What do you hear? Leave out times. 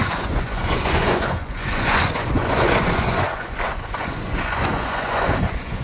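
Wind rushing over a chest-mounted GoPro's microphone while skis scrape and hiss across groomed snow.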